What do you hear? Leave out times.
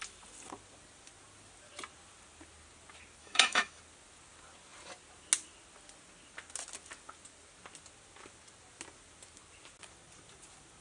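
Scattered knocks and clicks of food pieces being packed into an aluminium cooking pot.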